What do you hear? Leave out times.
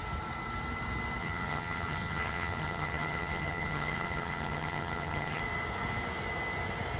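A Case IH 8250 combine and a tracked tractor with its grain cart running together while the combine's auger unloads corn on the go.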